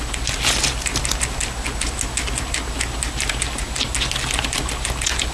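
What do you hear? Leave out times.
Two guinea pigs chewing leafy greens: fast, irregular crunching clicks of their teeth biting and munching the leaves.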